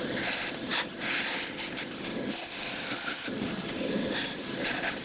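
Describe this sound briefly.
Shop vacuum running steadily, its hose nozzle sucking loose rust and gunk out of a diesel tractor engine block's cylinder and coolant passages, with scattered rattles as debris goes up the hose.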